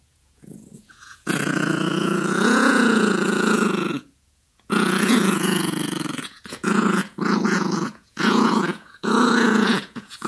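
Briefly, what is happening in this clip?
Yorkshire terrier growling in play while tugging at a plush toy.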